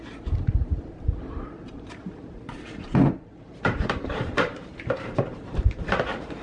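Packaging handled by hand: a clear plastic CPU clamshell and cardboard boxes, with soft rustling, one sharp knock about three seconds in, then a run of cardboard scrapes and taps as a hand reaches into the retail box for the inner cooler box.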